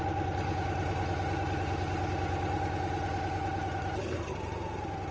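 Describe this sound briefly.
2014 Victory Cross Country's 106 cubic-inch V-twin running through de-baffled stock exhaust pipes.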